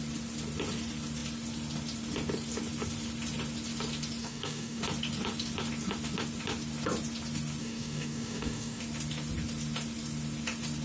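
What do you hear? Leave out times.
Kitchen knife cutting vegetables on a wooden cutting board: scattered sharp knocks as cucumber and tomato are sliced.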